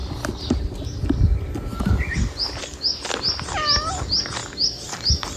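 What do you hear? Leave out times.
Loose gravel crunching under footsteps.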